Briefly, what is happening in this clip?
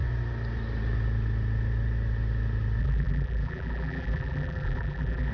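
Side-by-side UTV's engine running steadily as it drives along a muddy trail, a low drone with a steady high whine over it.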